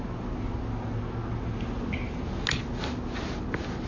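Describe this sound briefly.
A handful of short, sharp clicks and taps over a low steady room hum.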